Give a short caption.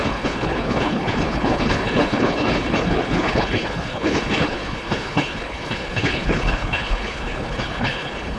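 Long express passenger train running past and away, with a steady rolling rumble and wheels clicking over the rail joints.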